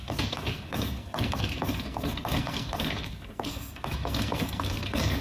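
Chalk tapping and scratching on a blackboard as an equation is written out: a quick, irregular run of sharp taps.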